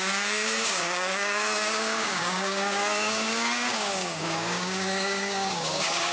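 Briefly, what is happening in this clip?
Rally car engines revved up and down hard while sliding: first a Lada 2107 sliding on gravel, its engine pitch rising and falling in long sweeps. After a cut, a BMW E30 drifting on tarmac, engine bouncing in quicker rises and falls against tyre squeal.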